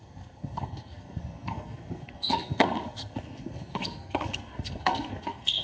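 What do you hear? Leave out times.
Handball rally on a concrete court: sharp slaps of the rubber ball off the concrete wall and floor and off the players' hands, among sneakers pattering and scuffing on the concrete.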